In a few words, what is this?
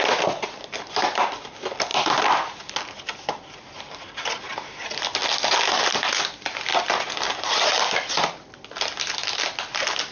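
plastic packaging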